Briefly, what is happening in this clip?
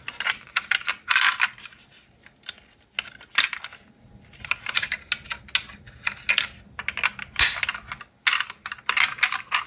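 Die-cast and plastic toy ambulances handled by hand: scattered clicks and light clatter as doors and parts are worked and the toys are knocked together and rattled against clear plastic storage bins.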